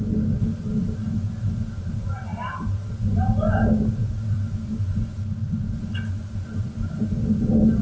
Recording from contact mic attached to metal support structure of lighthouse catwalk. Catwalk allowed lighthouse keeper access to lighthouse in high waves.
Michigan, United States